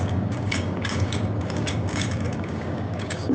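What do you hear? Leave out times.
Irregular light metallic clicks and clinks, a dozen or so, from the threaded brass parts of a thermostatic radiator valve repair tool being screwed together by hand.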